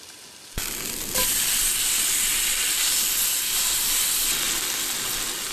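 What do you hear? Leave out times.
Ribeye steak sizzling in butter in a hot cast iron skillet, a dense, steady hiss.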